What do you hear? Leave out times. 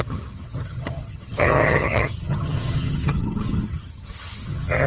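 A lioness growling in three heavy bursts.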